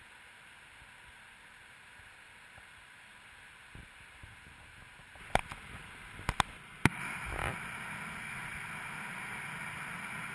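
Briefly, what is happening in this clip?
Steady rushing cockpit noise of a Gulfstream G550 business jet in cruise, the hiss of airflow and air conditioning, its level stepping up and down several times.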